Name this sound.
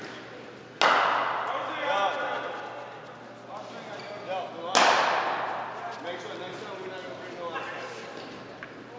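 cricket bat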